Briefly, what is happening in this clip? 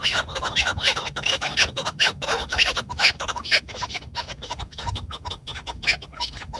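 Chukar partridges calling.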